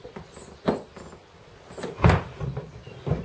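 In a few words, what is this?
hand tools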